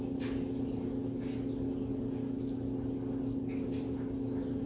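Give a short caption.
Steady low electrical hum of room tone, with scattered faint clicks and taps.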